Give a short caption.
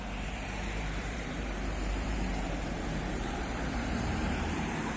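A car passing by on the road.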